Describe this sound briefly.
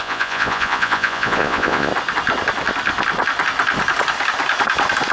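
Anchor windlass hauling in chain, the links clattering over the gypsy in a fast, steady rattle.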